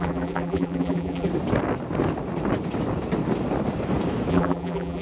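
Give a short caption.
Steam-hauled passenger coaches running along the track, heard from an open carriage window: a steady rumble with repeated clicks of the wheels over the rail joints, and wind on the microphone.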